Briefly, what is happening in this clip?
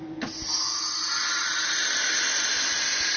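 Compressed air blasting through the automatic-tool-change spindle of a CNC router as it releases its tool holder into the rack: a short clatter.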